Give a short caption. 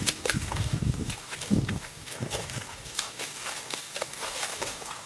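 Footsteps splashing and sloshing through shallow water, with scattered small splashes and drips.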